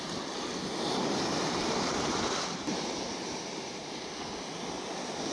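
Ocean surf washing in around the feet on a sandy beach. It is a steady rushing wash that swells twice, about a second in and again near the end, as waves run up the shore.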